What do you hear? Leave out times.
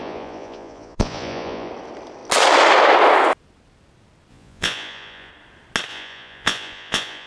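Arsenal SLR-104FR semi-automatic rifle in 5.45x39mm firing about twenty single shots at an uneven pace, some in quick strings.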